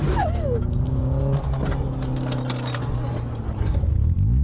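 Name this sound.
car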